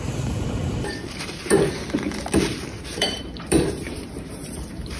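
Utensils knocking against a ceramic bowl, four light clinks at uneven intervals of about a second.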